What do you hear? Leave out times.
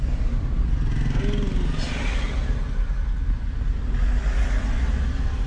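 Road noise inside a moving car's cabin: a steady low rumble of engine and tyres, with a few swells of hiss as other traffic goes by.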